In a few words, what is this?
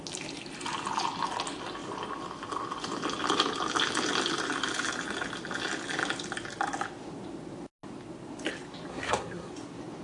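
pouring liquid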